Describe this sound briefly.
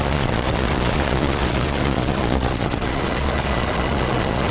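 Steady, loud helicopter noise: the rotor and turbine din mixed with rushing wind.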